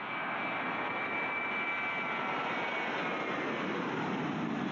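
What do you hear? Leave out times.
Boeing 737-800's twin CFM56-7B turbofan engines at takeoff power as the airliner rolls down the runway and lifts off.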